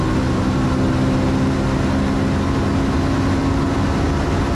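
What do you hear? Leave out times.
Koenigsegg Regera's twin-turbo V8 at full throttle near 400 km/h, under heavy wind and tyre rush.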